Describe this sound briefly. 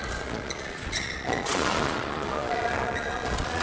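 Badminton singles rallies in a large hall: repeated sharp racket strikes on the shuttlecock, with shoes squeaking on the court floor.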